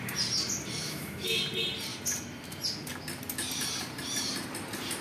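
Small birds chirping repeatedly in short high calls, with a few light clicks and knocks from the metal and plastic parts of a copier fuser unit being handled.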